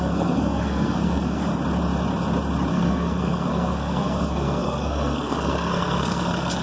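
Articulating dump truck's diesel engine idling steadily, with a low throb pulsing about once a second.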